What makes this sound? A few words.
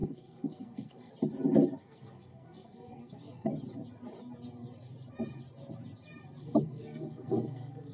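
rooster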